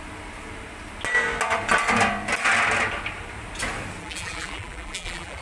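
Chopped tomatoes and green peppers scraped off a metal tray into a large steel pot of frying mince, with a loud clatter and scrape of metal on metal for about two seconds starting a second in. After that comes a metal spoon knocking against the pot as the mixture is stirred, a few scattered knocks.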